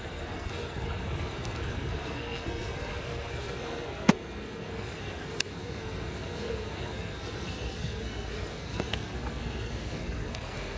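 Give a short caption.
Steady low outdoor background rumble.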